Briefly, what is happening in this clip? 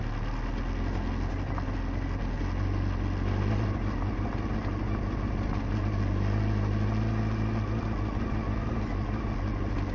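Honda CBR motorcycle engine running steadily under way.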